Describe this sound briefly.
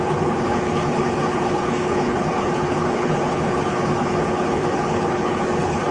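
Water heating to a boil around two submerged DC water heater elements: a steady bubbling hiss with a constant hum underneath.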